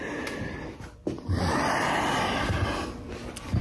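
A man's heavy breaths out, a sigh: a fainter one first, then a longer, louder one starting about a second in.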